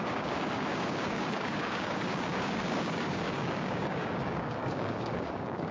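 Steady rush of wind buffeting the microphone on a moving suspended roller coaster, mixed with the train's rumble along the track.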